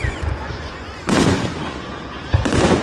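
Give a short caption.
Aerial fireworks shells bursting.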